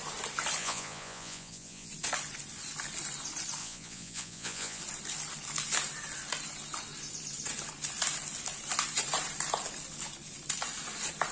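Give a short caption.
Handfuls of dry red dirt crumbled by hand into a bowl of muddy water.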